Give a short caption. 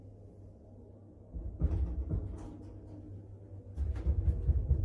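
An elevator car running with a steady low hum.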